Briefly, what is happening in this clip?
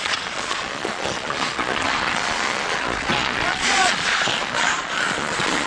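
Ice hockey play heard up close from a skater: skate blades scraping and carving the ice, with scattered knocks of sticks and puck, over a steady rush of noise.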